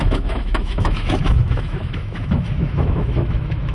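Handling noise from a jostled handheld or body-worn camera: a low rumble with many small knocks and rustles, as the camera is carried out of a vehicle at a run.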